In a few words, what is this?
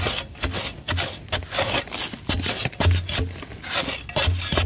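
digging tool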